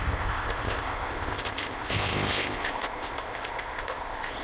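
A car hitting a truck, heard from inside the car: one loud crash about two seconds in that lasts about half a second, with sharp clicks over steady road noise.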